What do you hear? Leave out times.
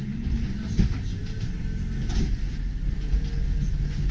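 Steady low rumble of a sailing yacht under way, heard from inside its cabin, with scattered knocks and clicks.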